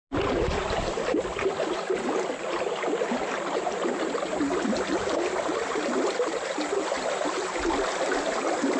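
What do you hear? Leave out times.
River water running and gurgling steadily.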